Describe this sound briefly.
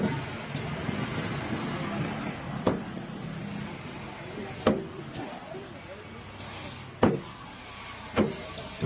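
A large knife chopping through rosy snapper into steaks on a wooden chopping block.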